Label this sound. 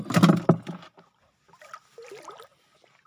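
water splashing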